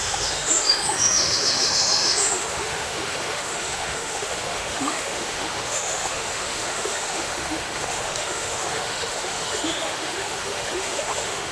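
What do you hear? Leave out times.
Steady rush of running water, like a stream, as an even hiss, with faint short high chirps now and then.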